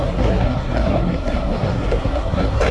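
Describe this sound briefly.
Wind rushing over the microphone of an action camera mounted on a moving road bike, a steady low rumble that stays even throughout.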